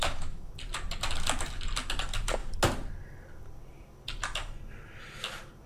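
Computer keyboard typing: a quick run of keystrokes for about the first three seconds, then a few scattered key presses.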